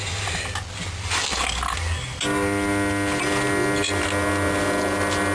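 A steady electric buzz, a hum with many overtones, switches on abruptly about two seconds in and holds level, over a low background hum with a few faint knocks before it.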